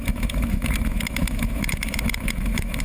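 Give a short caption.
Riding noise picked up by a mountain-bike-mounted GoPro: a steady low rumble of wind and tyres on a dirt track, with frequent small rattles and knocks from the bike over the rough ground.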